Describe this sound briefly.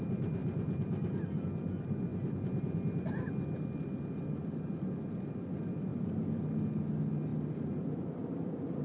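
Airbus A320's jet engines at takeoff thrust, heard inside the cabin over the wing: a loud, steady roar with a thin high whine through the takeoff roll and liftoff.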